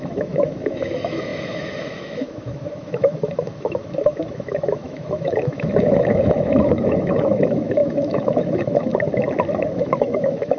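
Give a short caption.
Underwater ambience.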